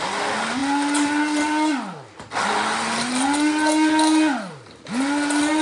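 Hand-held stick (immersion) blender whizzing in a bowl of lemon cream and mascarpone to emulsify it. It is switched on three times, each time whining up in pitch to a steady speed; the first two runs wind down with a falling pitch, and the third keeps going.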